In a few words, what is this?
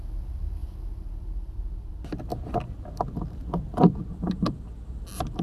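LED light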